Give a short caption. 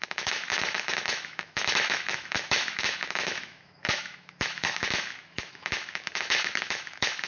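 Cracker Barrel ground firework going off: a rapid, irregular crackling of sharp little pops, coming in dense runs with brief lulls between them.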